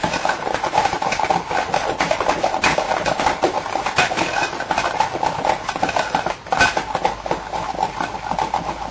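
Electric hand mixer running steadily, its beaters whipping egg yolks, sugar and margarine in a glass bowl, with rapid ticking of the beaters against the glass. The sound dips briefly just before six and a half seconds in, then resumes.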